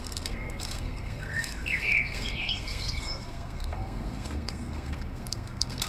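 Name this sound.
birds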